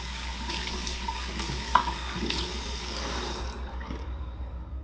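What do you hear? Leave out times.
Bathroom sink faucet running, with hands rinsing under the stream.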